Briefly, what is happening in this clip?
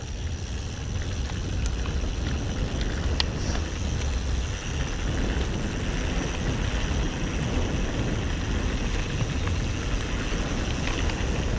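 Wind buffeting the action camera's microphone and tyre rumble as a Ghost Riot mountain bike is ridden at speed over a dirt trail, a steady low rumbling noise with rattles from the bike.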